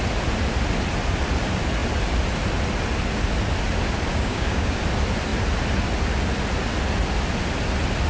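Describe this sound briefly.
Waterfall: a steady, even rush of falling water with a deep low rumble under it.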